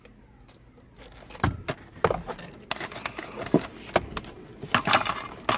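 Rustling with scattered sharp clicks and knocks as wiring and plastic dash parts are handled, starting about one and a half seconds in.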